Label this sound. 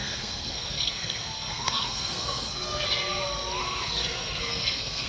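animal call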